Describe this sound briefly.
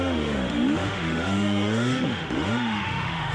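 KTM enduro motorcycle engine revving up and down over and over under load on a steep, rocky climb.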